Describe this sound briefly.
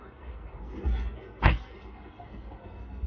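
Hong Kong double-decker electric tram running, heard from inside the lower deck: a low rumble broken by short clatters and knocks.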